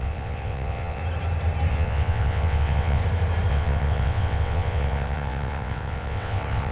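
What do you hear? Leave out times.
EMD CLP-class streamliner diesel locomotive leading two more diesel locomotives past at low speed, their engines running with a deep, evenly pulsing throb.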